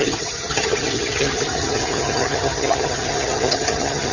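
Kitchen faucet running in a steady stream, the water falling onto a disposable face mask held under it and splashing into the sink basin.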